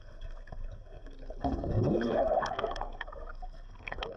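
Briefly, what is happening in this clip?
Scuba diver breathing through a regulator underwater.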